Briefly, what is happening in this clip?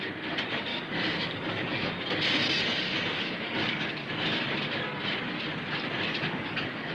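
Electric tram cars running along street rails, their wheels rattling and clacking steadily.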